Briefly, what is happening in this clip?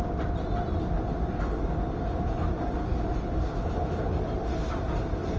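Metro train running, heard from inside the carriage: a steady rumble with a constant hum over it.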